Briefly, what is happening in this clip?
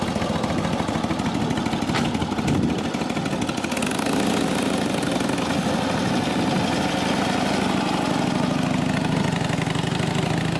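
1947 Indian Chief motorcycle's flathead V-twin engine running as the bike rides off at low speed.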